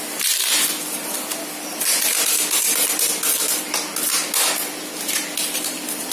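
A deck of playing cards being shuffled by hand: a quick burst of card noise about half a second in, then a rapid run of crisp card-on-card flicks and snaps for a couple of seconds, and another burst near the end. A faint steady hum sits underneath.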